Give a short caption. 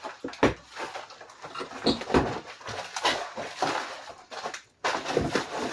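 Horsehair plaster being pried and pulled off wood lath with crowbars and hands. Chunks crack, scrape and clatter down in a steady run of irregular sharp knocks and crumbling.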